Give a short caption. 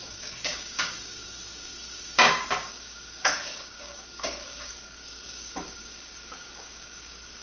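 Diced bacon tipped into a hot frying pan and stirred, with light sizzling. A dozen or so scattered clicks and knocks of the utensil and plate against the pan.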